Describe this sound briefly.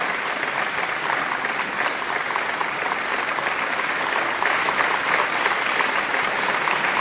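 Theatre audience applauding at the final curtain of a play: dense, steady clapping that holds at an even level throughout.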